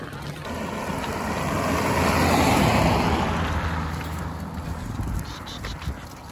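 A motor vehicle passing by: its engine hum and road noise swell to a peak about two and a half seconds in, then fade away.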